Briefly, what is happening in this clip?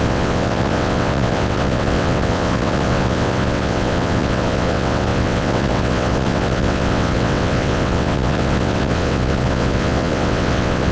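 Rain-swollen river rushing in full flood, a steady, dense roar of water.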